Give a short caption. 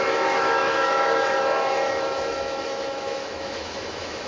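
Tail end of a freight train of tank cars rolling past and away on the rails.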